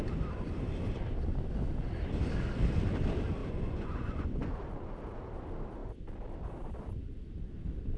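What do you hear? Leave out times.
Airflow buffeting the microphone of a pole-held camera in paraglider flight: a loud, steady rumbling wind noise.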